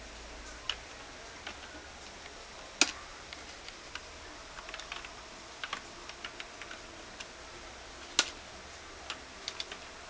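Computer mouse clicks, scattered and irregular, with two louder ones about five seconds apart, over a low steady hum.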